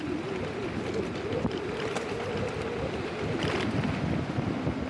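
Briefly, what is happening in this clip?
Wind buffeting the camera's microphone as a mountain bike rides at speed: a loud, steady rushing rumble.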